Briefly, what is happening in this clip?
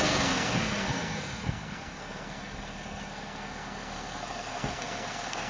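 BMW E39 525d's 2.5-litre straight-six diesel on its stock exhaust, idling.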